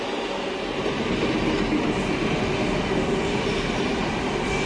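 NS yellow-and-blue double-deck electric train running on the rails with a steady rumble that swells about a second or two in, and a faint high whine near the end.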